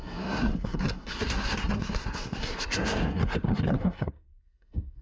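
Close handling noise of a hand-held action camera: hands, fabric and plastic rubbing and scraping right on the microphone, with many small knocks. It stops about four seconds in, and one short tap follows.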